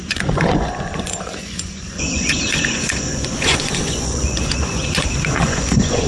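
Insects droning in a high steady buzz that starts about a third of the way in, over a low steady rumble, with scattered sharp clicks and knocks.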